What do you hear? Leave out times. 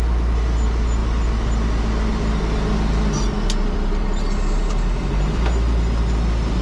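1987 Toyota Land Cruiser BJ73's 13B-T four-cylinder turbodiesel running under way. Its note steps up and down several times as the revs change.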